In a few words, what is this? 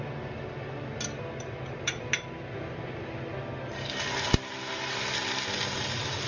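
frying pan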